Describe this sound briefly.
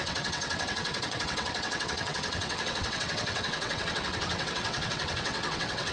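Roller coaster car climbing a vertical chain lift: a fast, even clatter of the lift chain and anti-rollback ratchet, over a faint steady whine.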